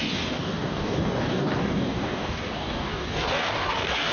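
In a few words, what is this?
ocean waves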